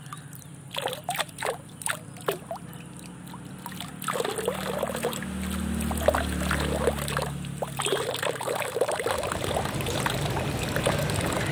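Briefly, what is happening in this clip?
Pond water trickling and splashing, with many small splashes, around koi crowding at the surface.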